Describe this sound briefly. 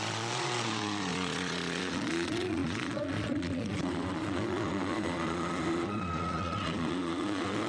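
Mud bog trucks' big engines at full throttle, revving up and falling away several times as they power through the mud pit.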